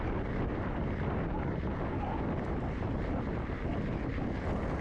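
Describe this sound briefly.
Steady wind rumble on a GoPro Hero 10 microphone while riding a mountain bike, a loud, even rush with no breaks.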